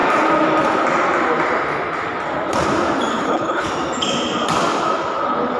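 Badminton racket strikes on a shuttlecock, two sharp hits about two seconds apart, with short high squeaks of shoes on the court floor between them, over the steady background noise of a busy sports hall.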